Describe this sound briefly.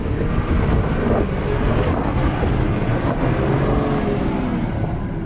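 Off-road 4x4 driving over rough ground, its engine running with a few sharp knocks and rattles.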